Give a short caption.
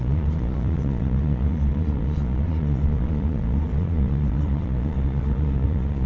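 Jet airliner cabin noise heard from a window seat on approach to land: a steady drone of the engines and rushing airflow, with a faint constant hum.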